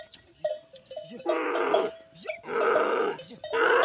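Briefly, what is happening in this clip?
Dromedary camels making loud, rough grunting calls in three bursts.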